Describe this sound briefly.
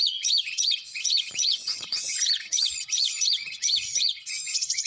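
Looped recording of sogon bird calls played as a trapping lure: high, quick chirps repeated over and over at an even pace.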